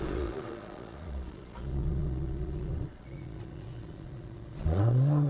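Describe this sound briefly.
Mercedes-AMG GT 53's turbocharged 3.0-litre inline-six, through its AMG Performance exhaust with the valves open in Race mode, being revved repeatedly while standing still.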